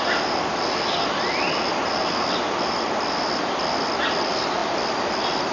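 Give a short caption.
Crickets chirping steadily in an even, high-pitched pulse, with scattered short bird chirps.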